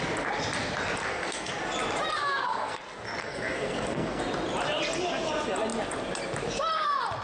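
Table tennis balls clicking sharply off bats and tables in a large hall, with a busy background of voices. A short cry falling in pitch about two and a half seconds in, and a louder one near the end.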